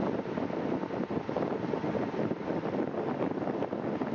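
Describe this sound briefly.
Mondial electric fan running steadily: an even rush of air from the spinning blades, with a faint steady whine underneath.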